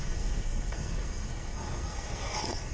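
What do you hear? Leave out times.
Small birds chirping, many short high chirps repeated throughout over a steady outdoor hiss.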